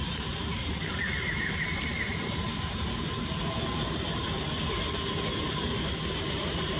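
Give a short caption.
Outdoor ambience: a steady low rumble under a steady high insect-like drone.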